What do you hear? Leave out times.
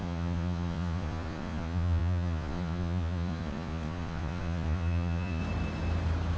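Motor vehicle engines running with a low, steady drone that shifts slightly in pitch now and then.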